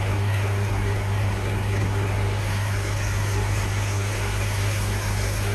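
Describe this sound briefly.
Diesel injection pump test bench running an inline injection pump during calibration, with a loud steady mechanical hum.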